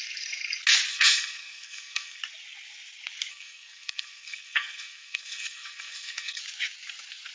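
Two sharp knocks about a third of a second apart, then faint scattered crackles and rustling.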